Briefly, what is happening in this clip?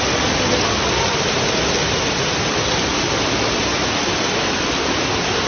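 Whitewater of the Partnach river rushing through a narrow rock gorge: a steady, loud hiss of water.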